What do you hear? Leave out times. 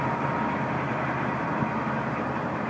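Wells Wellcutt secondary stone saw running, its large water-cooled circular blade cutting through a stone block: a steady machine drone with a thin whine from the blade.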